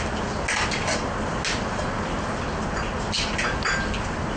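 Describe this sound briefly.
Eggs cracked against the rim of a stainless steel mixing bowl and the yolks separated: a scattering of sharp clicks and taps in two clusters, over a steady low hiss.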